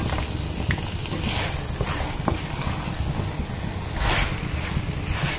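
A wooden spatula stirring boiled potato cubes through thick tomato masala in a nonstick kadai: soft scraping and light taps against the pan over a faint sizzle of the frying masala.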